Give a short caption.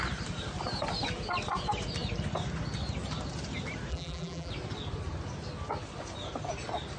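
Chickens clucking, with scattered short calls.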